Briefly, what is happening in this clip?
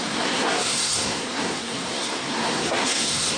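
PET bottle blow-moulding machine running in production.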